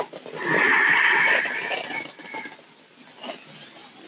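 A person's long audible exhale, swelling about a second in and fading away over the next second and a half.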